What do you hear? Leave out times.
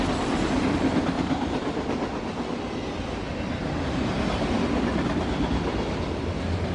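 Freight train of autorack cars rolling past close by, a steady rumble of steel wheels running on the rails.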